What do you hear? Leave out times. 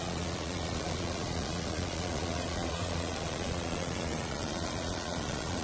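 A low waterfall pouring over a rock ledge on a forest river.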